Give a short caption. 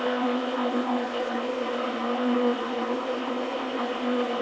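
Dash 8 turboprop engine and propeller heard from inside the cabin during takeoff.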